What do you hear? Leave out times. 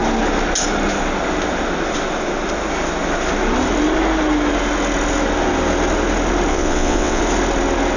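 Steady hum of a vehicle's engine or motor, its pitch slowly rising and falling.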